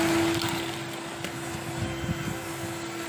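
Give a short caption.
Eureka Forbes Euroclean Bullet 1300 W vacuum cleaner switched on as a blower.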